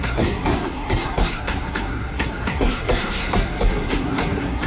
Deyang Rd., Jiaoxi Township - In the railway level crossing
Traffic Sound, In the railway level crossing, Trains traveling through, Small village
Sony PCM D50+ Soundman OKM II